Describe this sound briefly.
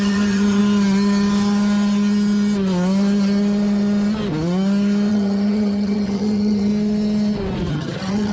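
The two-stroke single engine of a 2017 Yamaha YZ125 dirt bike is revved in about five quick blips, each rising sharply and falling away.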